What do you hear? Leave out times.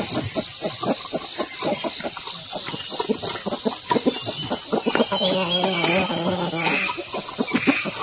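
Chickens clucking over a steady high-pitched drone.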